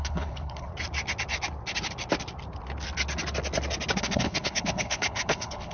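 Hand ratchet clicking rapidly as a bolt is run in on the bottom plate of a winch control box, with a few sharper clicks of metal parts against the box.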